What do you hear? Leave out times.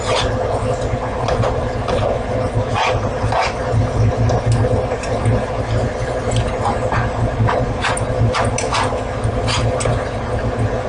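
Spatula and fork clicking and scraping against a nonstick frying pan as sausage is chopped into small pieces in it: irregular light taps.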